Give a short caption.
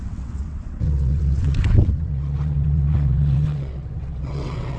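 A big catfish being landed on a grassy bank: splashing, rustling and scattered knocks as it is hauled out and gripped.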